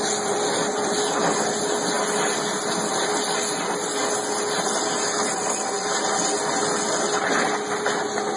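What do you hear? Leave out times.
Waterjet cutting machine running: a steady hiss of high-pressure water with a steady tone underneath.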